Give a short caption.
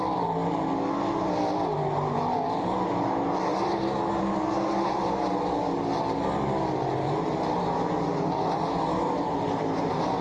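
A field of 410 sprint cars racing on a dirt oval: several methanol-burning V8 engines running together in one loud, unbroken wail, their pitches wavering up and down as the cars lap the track.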